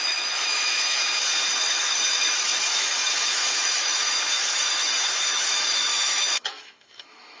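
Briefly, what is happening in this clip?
A power tool running continuously with a steady high whine, loosening the connecting rod cap bolts of an engine.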